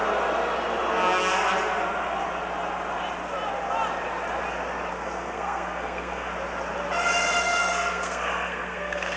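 Hockey arena crowd murmuring during a stoppage, with a horn sounding a steady held note for about a second near the end and a shorter one about a second in.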